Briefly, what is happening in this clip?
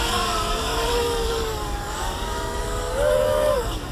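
Quadcopter motors and propellers buzzing, the pitch gliding up and down as the throttle changes.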